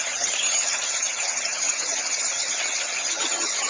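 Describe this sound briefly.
Chopped onions and green chillies sizzling in hot oil in a kadai, a steady hiss.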